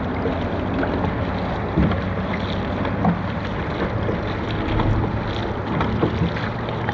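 Dragon boat on the water during paddling: a steady rush of water and wind noise, with a few sharp knocks.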